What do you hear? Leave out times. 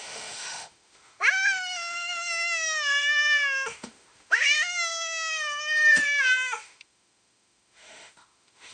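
Domestic cat yowling in a tense, territorial exchange with a strange cat outside: three shorter wails, a brief hiss-like burst.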